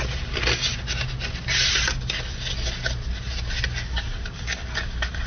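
Paper leaflets and a cardboard box being handled: a brief papery rustle about one and a half seconds in, among scattered light clicks and taps.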